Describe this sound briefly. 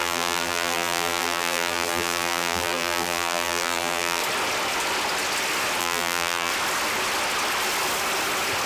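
Whole chickens deep-frying in a vat of hot oil, a loud, steady sizzle.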